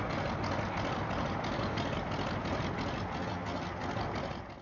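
A steady engine running under a loud wash of outdoor background noise, fading out near the end.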